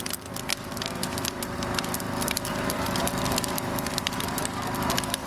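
Large open fire crackling and popping with dense, irregular snaps, over a steady low hum.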